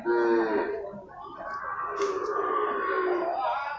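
Young water buffalo calling: a short call about half a second in, then one long call of over two seconds that sinks slightly in pitch near its end.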